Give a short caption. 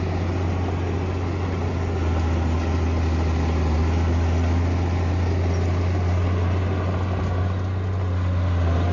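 Heavy diesel earthmoving machinery running steadily, a deep continuous engine hum with no breaks.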